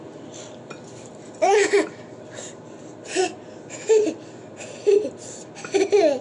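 Toddler laughing in about seven short, high-pitched bursts, the loudest about two seconds in.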